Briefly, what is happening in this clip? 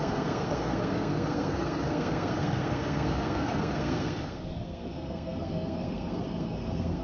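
Airbus A319-111's twin CFM56-5B turbofan engines running at taxi power close by: a steady jet whine over a rumble.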